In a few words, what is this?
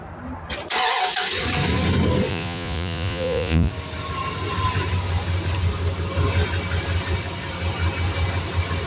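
truck engine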